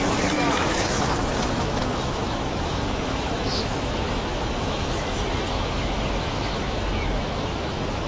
Heidekampweg, Berlin - Nightingale in bush nearby
Berlin, Mauerweg (former Berlin Wall area), a nightingale is singing in the bush two meters away, very umimpressed by pedestrians and cyclists
(Sony PCM D50)